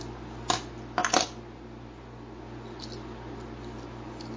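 Hot Wheels die-cast toy cars clinking against each other as they are handled in the palm: a few sharp metallic clicks in the first second and a half, then a couple of fainter ticks.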